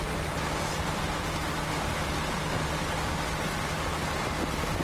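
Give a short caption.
A 1934 Packard driving at road speed, heard from inside the car: wind and road noise over a steady engine hum.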